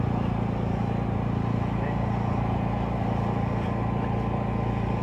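Steady low mechanical hum of running machinery, with an even hiss above it, holding constant throughout.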